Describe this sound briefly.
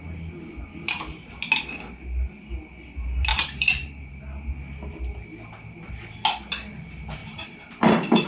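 A utensil clinking against a glass jar as apple sauce is spooned out and served.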